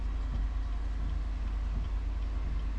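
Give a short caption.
Dashboard warning chime sounding over and over.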